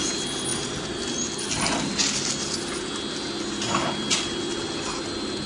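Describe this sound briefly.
Automatic play dough flow-wrapping machine running.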